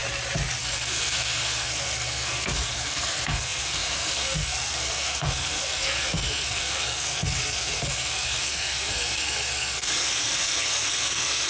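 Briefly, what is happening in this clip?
Thin-sliced fajita steak sizzling in a hot nonstick frying pan, stirred with a wooden spoon that knocks against the pan a few times.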